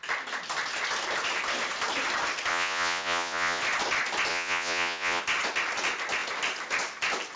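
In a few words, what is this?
applause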